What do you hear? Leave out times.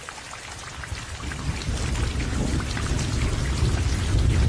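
Steady rain with a low rolling rumble of thunder.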